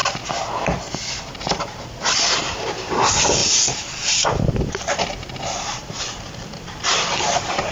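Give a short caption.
Paper pages of a colouring book being turned and smoothed flat by hand.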